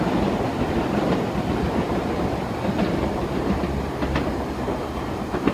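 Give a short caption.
Meitetsu 6000 series electric train running away from the station. The rumble slowly fades with distance, broken by a few sharp clacks of its wheels over rail joints and points.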